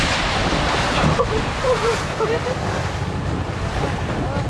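Wind buffeting the microphone and water rushing past a moving boat, with the boat's motor running low underneath.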